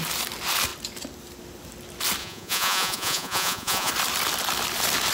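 Tissue paper crinkling and rustling as a small wrapped souvenir is unwrapped by hand, in uneven bursts: one short rustle, a quiet pause of about a second, then steadier crinkling from a little past the middle.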